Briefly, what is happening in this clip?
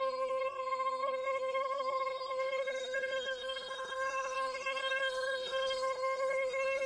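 Pole-mounted nuclear power plant emergency warning siren sounding a loud, steady tone that holds one pitch with no rise or fall, during a siren test.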